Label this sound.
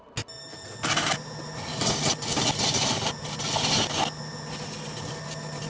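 wood lathe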